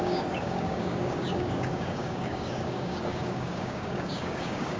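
Motorboat engines running steadily as the boat cruises at low speed, a constant low hum over water and wind noise.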